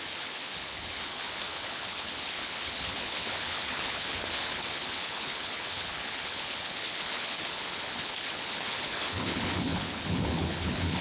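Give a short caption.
Heavy rain pouring onto paving, steps and garden foliage, a steady dense hiss of splashing.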